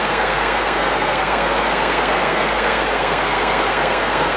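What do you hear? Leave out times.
Waterfall: water pouring down a rock face and over boulders, a steady, unbroken rush.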